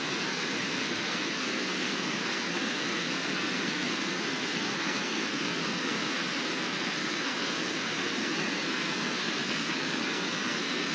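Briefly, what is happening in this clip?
River water rushing steadily over shallow rapids, an even noise that holds at one level.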